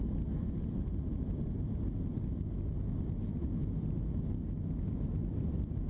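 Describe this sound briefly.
Cabin noise of a Boeing 737-800 taxiing, its CFM56 engines running at low power: a steady low rumble.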